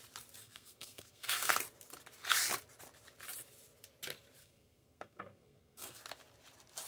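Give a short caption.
Unboxing noises from a cardboard shipping box.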